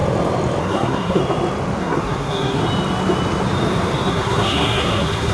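Lassi being churned with a wooden churning rod in a steel pot: a steady, continuous sloshing and swirling of thick yogurt liquid, with street traffic noise behind it.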